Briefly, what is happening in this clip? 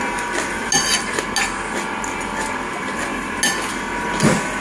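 Metal fork and spoon clinking against a bowl while mixing instant noodles: a few sharp separate clinks and a duller knock, over light scraping.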